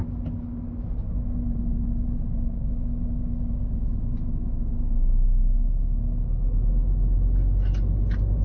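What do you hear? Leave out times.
Scania P410 truck's diesel engine running, heard from inside the cab.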